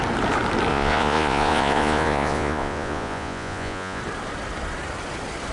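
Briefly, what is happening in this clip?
Street traffic.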